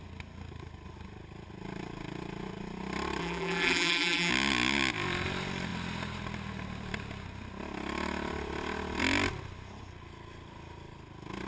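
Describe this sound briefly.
Honda TRX450R quad's single-cylinder four-stroke engine revving up and down as the throttle is opened and closed around the track.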